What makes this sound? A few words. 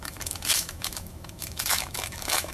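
card pack wrapper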